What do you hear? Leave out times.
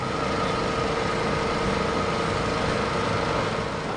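A vehicle engine running.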